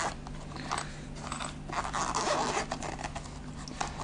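A hard-shell electric shaver travel case being handled and opened: scattered light clicks and scuffs, then a rasping stretch of about a second, about two seconds in.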